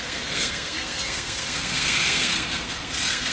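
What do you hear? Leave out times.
Norfolk Southern diesel locomotives running while shunting a train, a steady low engine rumble with railcars rolling on the rails and several brief bursts of higher-pitched wheel noise.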